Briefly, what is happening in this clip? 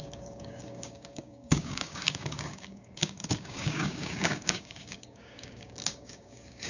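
Cardboard shipping box being cut and pulled open with a box cutter: irregular scraping and clicking, packing tape tearing and cardboard crinkling.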